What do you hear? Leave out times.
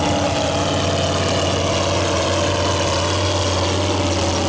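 Lifted Chevrolet S-10 mud truck's big engine running loud and steady through open exhaust stacks at low speed, with a few short throttle blips and one brief let-off as it churns through the mud.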